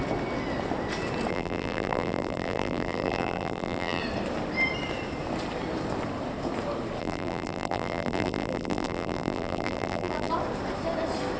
birds, kids, Viru street, Tallinn
birds, kids, street, Tallinn